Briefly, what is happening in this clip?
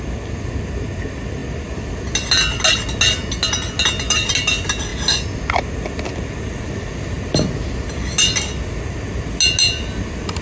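Metal spoon clinking and tapping against a stainless steel mug while tea is made.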